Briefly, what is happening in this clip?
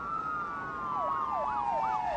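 Several police car sirens sounding at once: overlapping wails that rise and fall.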